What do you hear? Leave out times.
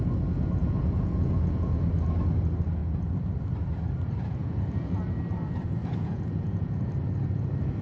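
Cummins ISL9 diesel engine of a 2010 NABI 40-SFW transit bus running under way, heard inside the cabin from the rear seats as a steady low drone.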